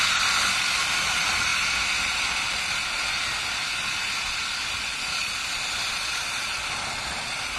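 Wind rushing over the camera microphone on a moving Yamaha R15 V3 motorcycle, with the bike's 155 cc single-cylinder engine running underneath at about 50 km/h.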